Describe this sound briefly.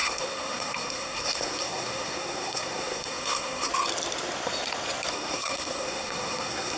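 Cutting a hole through a wooden carving bench with a chisel.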